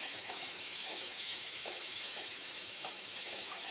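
Chopped onions sizzling in hot oil in a steel kadai, with a metal spatula stirring and scraping the pan a few times.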